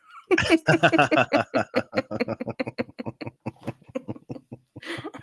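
Hearty laughter: a quick run of short laughs that slows and fades over a few seconds, with a breathy giggle near the end.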